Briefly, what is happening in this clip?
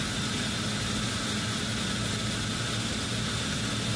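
Steady machine-room noise of running air-conditioning plant equipment: an even hiss with a low hum and a thin high whine underneath.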